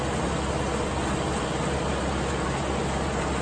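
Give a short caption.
Kubota MX5200 tractor's four-cylinder diesel running steadily under load while it drives a New Holland haybine cutting standing hay.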